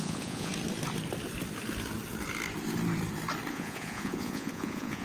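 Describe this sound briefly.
Outdoor ambience: a steady low rumble with a few faint clicks.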